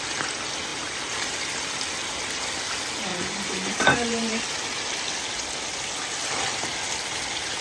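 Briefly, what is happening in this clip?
Chicken pieces frying in hot oil in a pan, a steady sizzle, stirred with a wooden spatula. A single knock.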